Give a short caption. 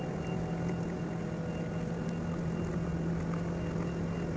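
Large mobile crane's diesel engine running steadily with a constant low hum while the crane raises its luffing jib.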